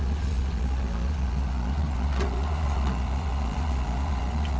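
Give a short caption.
Cat hydraulic excavator digging: its diesel engine runs with a steady low drone, broken by occasional short knocks and clanks from the bucket working the dirt.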